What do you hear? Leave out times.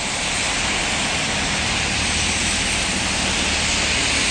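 Traffic on a wet city street: tyres hissing on the wet asphalt as cars and trolleybuses pass.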